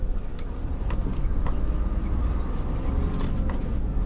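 Hino Profia tractor-trailer's diesel engine and road noise heard inside the cab as the truck completes a left turn and drives on: a steady deep drone, with a few faint light clicks.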